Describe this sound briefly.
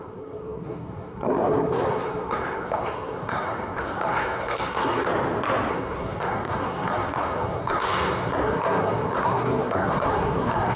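Table tennis rally: the ball is struck by bats and bounces on the table.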